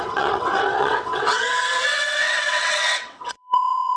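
Domestic pig squealing as several men grab and hold it for slaughter: quick repeated squeals, then one long drawn-out scream from about one and a half seconds in that breaks off near three seconds. Near the end comes a loud, steady test-tone beep.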